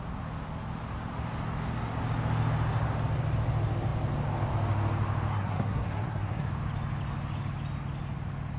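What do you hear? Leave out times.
A steady high insect chorus of crickets.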